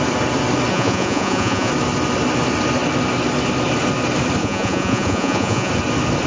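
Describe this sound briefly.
Punni Grain Cruiser combine harvester running steadily under load while unloading grain through its auger, its engine and threshing machinery making a continuous loud din with steady whining tones.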